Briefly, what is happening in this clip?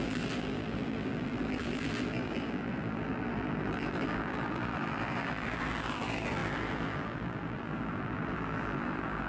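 A train hauled by an LE 060 EA electric locomotive rolls past.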